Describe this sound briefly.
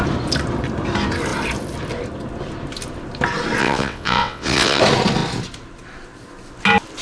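Canned crushed tomatoes sliding and glugging out of a tin into a pot of sauce, scraped out with a wooden spoon, with a couple of sharp knocks of the can.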